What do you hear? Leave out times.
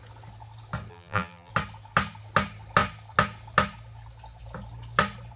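Bamboo poles knocking a few times as they are handled over a steady faint hiss.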